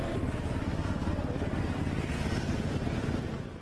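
A motor vehicle engine running steadily close by, a low pulsing rumble under outdoor street noise, cutting off abruptly just before the end.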